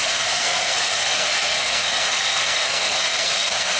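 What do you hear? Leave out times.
Hand-held hair dryer running at a steady pitch, a rushing blow with a thin motor whine.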